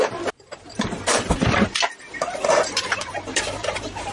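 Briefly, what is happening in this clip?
A metal spoon scraping and clinking against a stainless-steel Thermomix bowl and a glass jar as ground spice mix is spooned out: an irregular run of small scrapes and taps.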